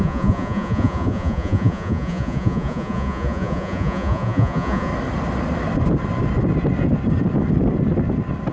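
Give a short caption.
GE AC4400CW diesel locomotive idling while it rotates on a turntable: a steady low engine rumble with a thin, constant high whine over it. Wind noise on the microphone.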